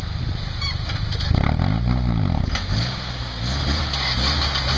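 Lifted pickup truck's engine pulling under load as it climbs a muddy slope on oversized mud tires: a steady low rumble at first, then about a second and a half in the revs rise and fall, in repeated surges that come every second and a half or so.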